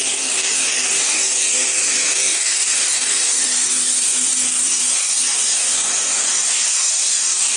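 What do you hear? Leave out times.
Turbocharged tractor-pulling tractor's engine at full power under load, a loud, steady rush with a high turbocharger whine.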